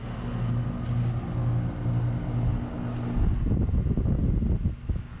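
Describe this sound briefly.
Goodman GSH13 heat pump outdoor unit running in heat mode: a steady compressor hum under the rush of its condenser fan.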